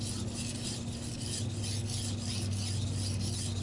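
Carbon-steel (Shirogami white steel) kitchen knife edge scraped back and forth on a wet water stone in quick, even strokes, a rhythmic gritty hiss. The edge is being ground near the tip to raise a burr.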